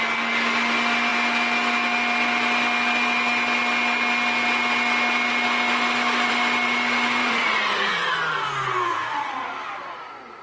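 KitchenAid stand mixer's motor running at high speed, its wire whisk beating heavy cream that is nearly at stiff peaks, with a steady whine. About seven seconds in, the whine falls in pitch and fades as the mixer is switched off and winds down.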